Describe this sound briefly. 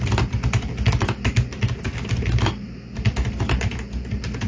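Fast, continuous typing on a Varo V87 mechanical keyboard fitted with Varo Silent Brown silent tactile switches (48 g).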